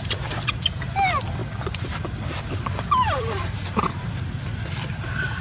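Baby macaque squealing: two short calls that fall steeply in pitch, about half a second in and again about two and a half seconds in, with a brief higher cry after them. A few sharp clicks come at the very start.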